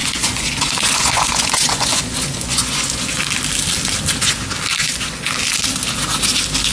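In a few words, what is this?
fried bread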